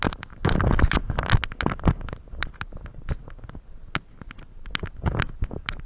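Footsteps crunching in cold, dry snow: a rapid, irregular run of sharp crunches and clicks, thickest and loudest about half a second in, then sparser.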